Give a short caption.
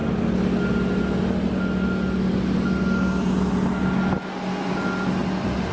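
Heavy road-roller diesel engines running, with a reversing alarm beeping steadily over them.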